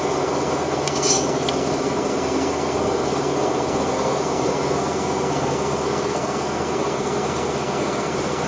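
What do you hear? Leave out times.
An engine idling steadily.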